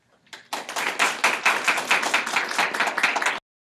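Audience applauding: a dense patter of hand claps that begins about half a second in and cuts off suddenly shortly before the end.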